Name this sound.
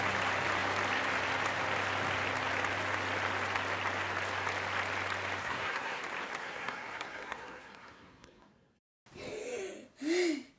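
applause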